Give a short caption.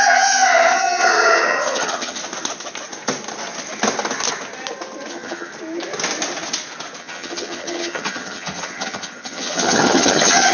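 Pigeons cooing.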